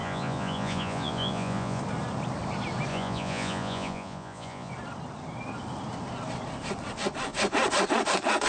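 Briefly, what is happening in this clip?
Small birds chirping over the rustle and knocks of camp work.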